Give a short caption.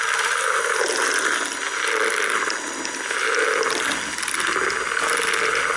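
Handheld battery milk frother whisking coffee in a ceramic mug.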